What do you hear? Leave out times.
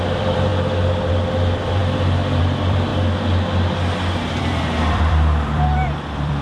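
Diesel engine of the NS 41 'Blauwe Engel', a vintage diesel-electric railcar, running as the train sets off.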